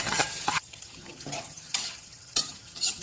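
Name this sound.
stir-frying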